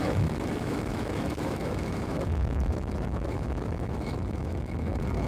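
1972 Moto Guzzi Eldorado police motorcycle's V-twin engine, bored out to nearly 1000cc, running steadily.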